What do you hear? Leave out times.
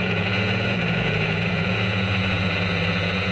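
Quadcopter drone's electric motors and propellers whirring steadily, heard close up from the onboard camera.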